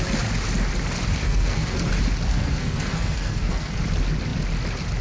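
Wind buffeting the microphone over the steady rush and splash of water along the hull of a sailing yacht under way.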